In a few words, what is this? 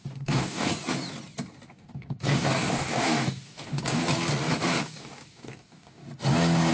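power drill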